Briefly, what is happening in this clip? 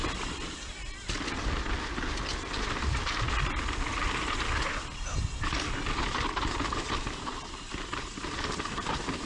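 Propain Tyee mountain bike riding fast down a dirt trail: tyres rolling over dirt and dry leaves and the bike rattling over bumps, in a continuous rushing noise that swells and dips, with wind buffeting the camera microphone.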